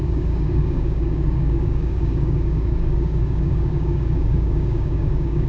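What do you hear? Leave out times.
Inside a moving car's cabin: steady low engine and road rumble while driving.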